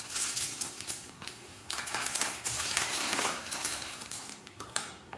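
Thin plastic breath bag of a disposable breathalyser crinkling as it is squeezed flat by hand to push the breath out through the test tube. The crinkling is dense and irregular, stops about five seconds in.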